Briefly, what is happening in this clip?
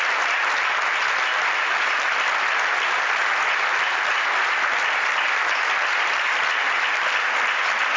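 A large audience applauding, dense and steady for the whole stretch.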